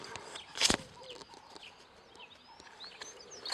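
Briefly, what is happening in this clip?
Birds chirping in the background.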